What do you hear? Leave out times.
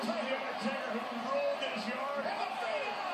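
Wrestling broadcast playing from a TV: indistinct commentary voices over steady arena crowd noise.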